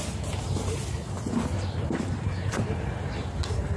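Footsteps on straw bedding with a few scattered soft knocks in the second half, over a steady low rumble.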